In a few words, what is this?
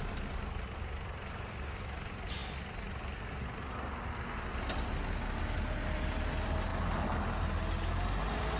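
dump truck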